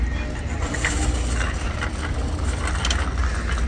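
Shopping cart rolling over a concrete store floor: a steady low rumble with faint, scattered rattles.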